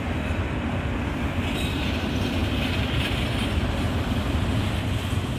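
V3A-2010-CA articulated tram rolling past on its rails, mixed with steady road traffic. The noise swells as the tram comes close about one and a half seconds in, then drops away sharply near the end.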